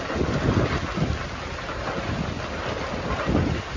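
Heavy storm downpour drumming down, with strong wind gusts buffeting the microphone in irregular low rumbles.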